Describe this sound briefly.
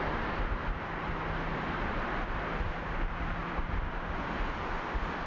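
Boeing 787 Dreamliner landing on a wet runway.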